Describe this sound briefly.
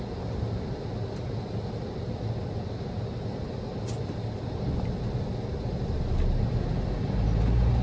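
Car driving on a rough, snow-covered road.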